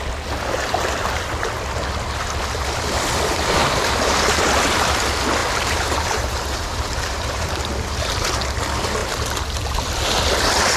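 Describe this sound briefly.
Wind buffeting the microphone over the wash of sea waves.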